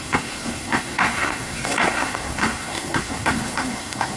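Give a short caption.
Kitchen utensils clinking and tapping against dishes during food preparation, an irregular run of sharp clicks and knocks.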